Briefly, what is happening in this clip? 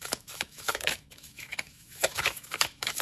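A deck of tarot cards shuffled by hand.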